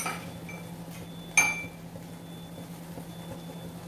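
Metal kitchen utensils clinking: a few light clinks, then one louder clink about one and a half seconds in that rings briefly, over a steady low hum.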